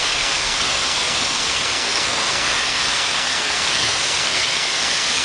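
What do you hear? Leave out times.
Steam locomotive No. 6990, a GWR Modified Hall 4-6-0, venting steam in a loud, steady hiss.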